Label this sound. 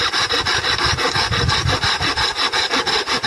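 hand saw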